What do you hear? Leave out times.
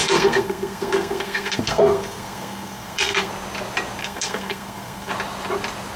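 Ratchet wrench and socket extension loosening fuel-tank mounting bolts on a Honda GX270 engine: scattered metal clicks and clinks.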